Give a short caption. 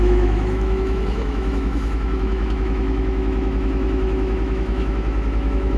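Skid steer loader engine running steadily under load while it handles a culvert heavier than its rated capacity.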